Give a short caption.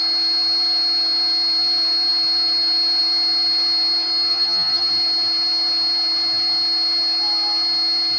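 800 W water-cooled CNC router spindle running at a steady speed: an even whine made of several held tones, from a low hum up to a high pitch.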